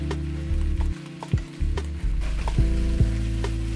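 Komatsuna greens and sakura shrimp sizzling as they are stir-fried in a nonstick frying pan. Wooden chopsticks stir and tap against the pan, giving sharp clicks several times a second over the steady hiss.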